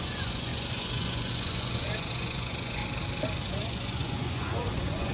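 Steady street noise: a low, even mechanical rumble, with faint voices in the background.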